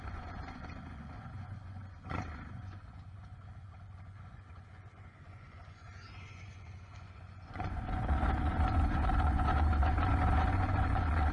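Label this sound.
motorcycle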